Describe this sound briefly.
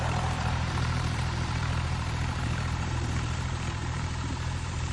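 Recorded vehicle engine sound running steadily, an effect laid over footage of toys that have no motor.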